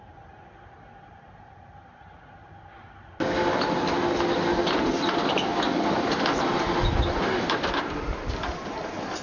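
A faint steady hum with one held tone, then, suddenly about three and a half seconds in, loud street noise: traffic and people talking.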